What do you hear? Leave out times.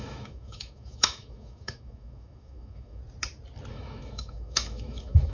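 Small clicks and light scraping as a folding knife is reassembled by hand, its screws driven back in. A few sharp clicks stand out.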